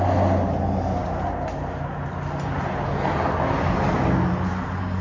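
Cars passing by on a road, two of them swelling up and fading, one right at the start and one about three and a half seconds in, over a steady low hum.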